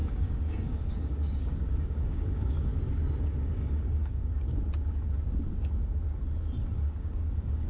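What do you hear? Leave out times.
A vehicle driving slowly, its engine and tyres giving a steady low rumble that holds the same level throughout.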